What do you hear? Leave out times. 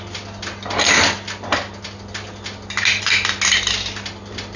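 Metal spoon clinking and scraping against a small ceramic dish while sauce is scooped out and spread onto a tortilla.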